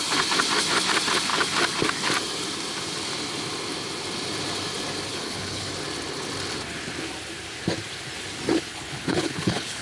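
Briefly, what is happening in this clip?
Palm sugar sizzling and crackling as it melts and caramelizes in a hot metal pot, with stirring and scraping in the pot.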